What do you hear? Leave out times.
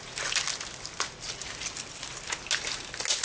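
Glossy slime with foam beads mixed in, being kneaded and stretched by hand: irregular clusters of sharp wet crackles and pops as trapped air bubbles burst.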